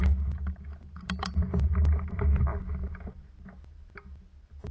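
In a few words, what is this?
handling noise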